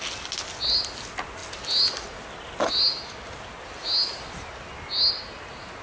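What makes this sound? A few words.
bird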